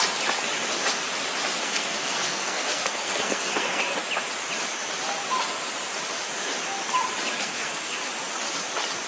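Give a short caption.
Outdoor ambience among trees: a steady high hiss.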